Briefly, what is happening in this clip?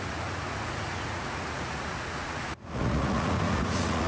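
Steady, even rush of a fast, flood-swollen river.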